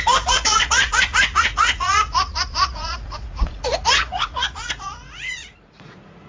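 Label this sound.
laughter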